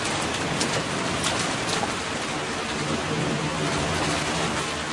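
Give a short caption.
A NOHAB diesel locomotive approaching over a steady hiss.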